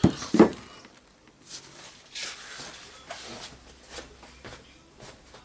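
Two sharp knocks within the first second, then scattered light knocks and rustles as metal tools and parts are handled and moved on a wooden workbench.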